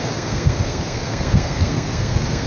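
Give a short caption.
Steady rain hissing down during a thunderstorm, with low thunder rumbling irregularly underneath.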